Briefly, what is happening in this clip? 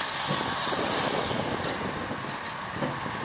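ShinMaywa US-2 flying boat taxiing on the water, its four turboprop engines running steadily with a broad rushing noise.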